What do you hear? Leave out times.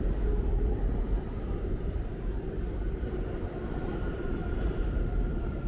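Lower Manhattan street ambience: a steady low rumble of city traffic.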